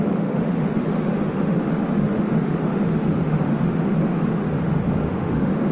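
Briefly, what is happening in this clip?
Steady rushing of a river's rapids and small waterfall, an even, continuous wash of water noise.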